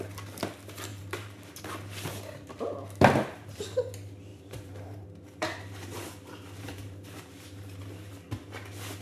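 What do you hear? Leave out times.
A cardboard box being opened by hand and a plastic-wrapped sleeping bag pulled out: scattered rustles, crinkles and knocks of cardboard flaps and wrapping.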